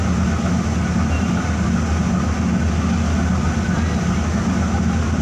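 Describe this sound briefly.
A passenger ship's engines running with a steady low drone, under an even rushing noise on the open deck.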